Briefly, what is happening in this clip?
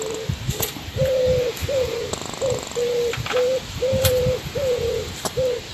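Common wood pigeon cooing its repeated phrase: a short coo, a long stressed coo, a short coo, a pause.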